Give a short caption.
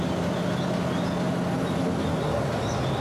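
Cabin noise inside a moving trolley-style bus: a steady low engine drone over road noise.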